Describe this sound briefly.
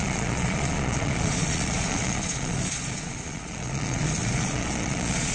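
ODB 650 trailer-mounted leaf vacuum running steadily, its engine hum under the loud rush of air and leaves being sucked through the intake hose.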